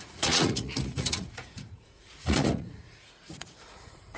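Paddlefish being dragged over a boat's gunwale and landing on the diamond-plate metal deck: a series of knocks and clatter, with one heavy thump about two and a half seconds in.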